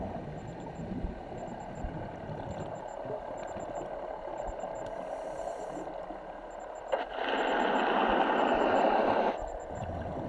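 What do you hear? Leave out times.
Underwater sound of a scuba diver breathing through a regulator: a steady rush of water noise.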